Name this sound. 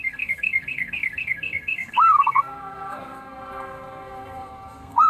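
zebra dove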